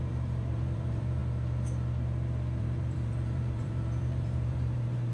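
Engine of a 500-ton mobile boat hoist running steadily while it carries a shrimp boat, a constant low drone with a steady hum above it.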